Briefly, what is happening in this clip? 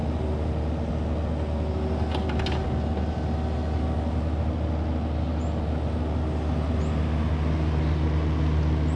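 Kubota KX71 mini excavator's diesel engine running steadily, with a few sharp knocks as it works.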